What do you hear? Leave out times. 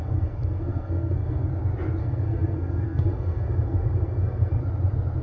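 Steady low rumble, with a few light clicks and short scrapes of small plastic figure parts being handled.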